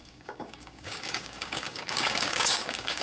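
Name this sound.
plastic bag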